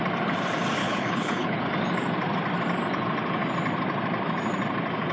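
Class 170 Turbostar diesel multiple unit approaching from a distance: a steady, even engine and rail noise that holds level, with a faint steady high tone running through it.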